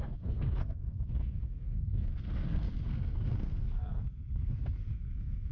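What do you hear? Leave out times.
Strong wind buffeting the camera microphone: a loud, gusty low rumble that swells and drops.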